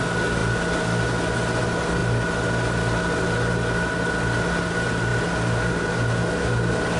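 Motorboat engine running at a steady drone, with a low throb that swells about once a second over a rush of wind and water.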